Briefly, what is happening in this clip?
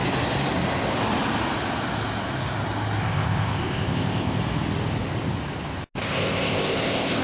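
Roadside highway traffic.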